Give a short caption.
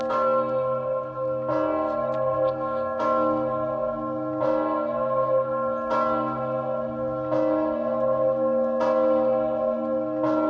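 Augustin.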